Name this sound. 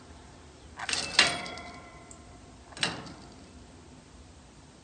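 bell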